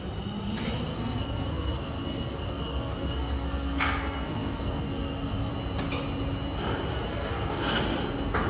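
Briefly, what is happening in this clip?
Mechanical car-parking system's pallet with built-in turntable rotating a car.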